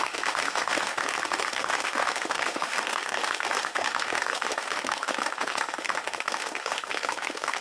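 A crowd applauding: dense, steady hand-clapping from many people.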